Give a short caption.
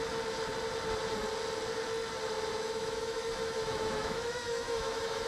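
The Mogo250 mini quadcopter's Sunnysky 2300 brushless motors and propellers whine, heard from on board as several close tones beating together. The pitch dips slightly.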